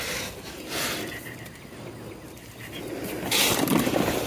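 Barley seed scattered from a plastic scoop onto soil, making a few short rustling hisses; the loudest comes near the end.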